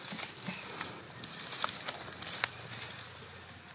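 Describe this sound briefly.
Small wood fire crackling under skewered fish, with irregular sharp pops and clicks from the burning twigs and charcoal.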